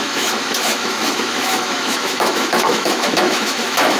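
Plastic-framed dryer lint screen handled by hand: a series of sharp clicks and knocks, most in the second half, over a steady rushing noise.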